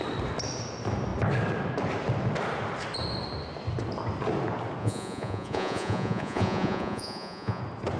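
Trainers squeaking and scuffing on a wooden gym floor as two men grapple and shuffle around each other, with several short high squeaks over a steady rustle of scuffling feet and bodies.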